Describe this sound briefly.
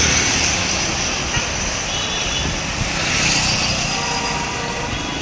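Street traffic: engines running and vehicles passing close, a minibus among them, with car horns tooting.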